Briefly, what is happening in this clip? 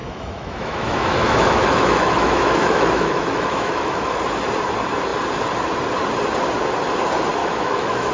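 R160-series subway train pulling into the station.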